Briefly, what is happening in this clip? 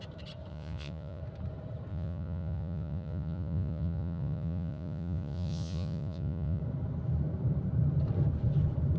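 Road and engine noise heard inside a moving car's cabin.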